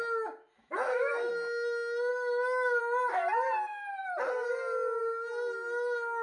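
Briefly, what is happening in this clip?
Two Alaskan malamutes and a blue bay shepherd howling together, several long howls overlapping and wavering in pitch.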